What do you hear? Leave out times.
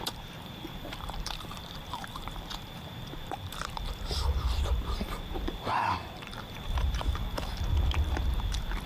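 A person eating spicy chicken feet close to the microphone: scattered wet clicks, lip smacks and chewing as the soft bones and skin are bitten and sucked. A steady high tone hums underneath.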